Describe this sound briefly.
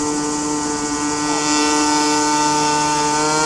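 Radio-controlled airboat's small engine and air propeller running at steady speed with a buzzing, pitched note.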